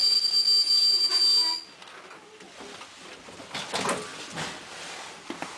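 Passenger train's wheels squealing on the rails, a loud steady high-pitched screech. About two seconds in it cuts off suddenly. What remains is the quieter, duller running noise of the carriage with irregular knocks and rattles.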